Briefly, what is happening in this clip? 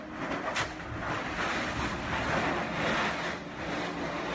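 Erupting Kilauea fissures making a continuous rumbling roar, broken by irregular bursts as lava spatters out.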